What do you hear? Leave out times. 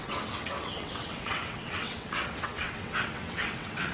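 A dog licking another dog's mouth and teeth.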